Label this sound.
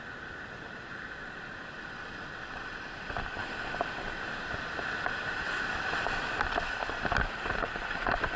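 rapids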